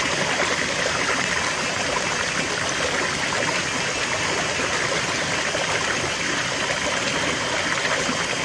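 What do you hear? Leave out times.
Shallow rocky stream running steadily, water splashing over a small cascade between boulders into a pool.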